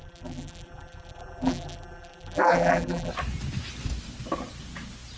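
A puppy gives a single short bark about two and a half seconds in.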